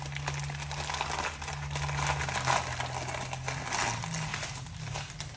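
Plastic packaging crinkling and rustling in irregular bursts as a new respirator is unwrapped by hand, over a low, steady hum.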